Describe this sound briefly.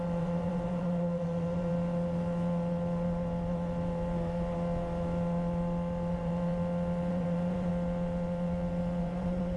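Suzuki GSX-R sportbike engine running steadily at cruising speed, heard from on the bike.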